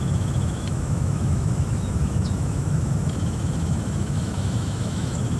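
Outdoor background: a steady low rumble under a high, rapidly pulsing trill that starts and stops a few times.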